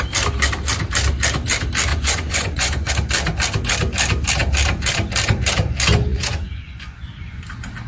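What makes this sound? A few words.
ratchet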